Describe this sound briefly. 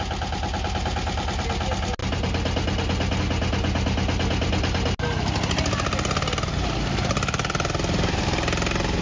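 Small diesel tractor engines running with a knocking chug.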